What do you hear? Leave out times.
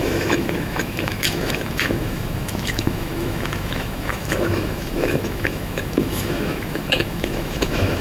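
A person chewing a mouthful of soft-bun burger with the mouth closed.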